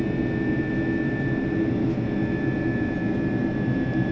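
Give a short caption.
Cabin noise of a Boeing 767-300ER in flight: the steady sound of the jet engines and rushing air heard from a window seat beside the wing, with a high engine whine that slowly falls in pitch.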